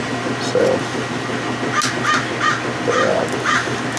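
A sharp click about two seconds in, then a bird calling: about five short, evenly spaced calls.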